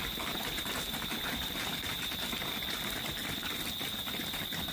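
Wood fire in an open hearth crackling and popping with dense, irregular snaps, the fire burning well. A steady high-pitched tone sounds behind it.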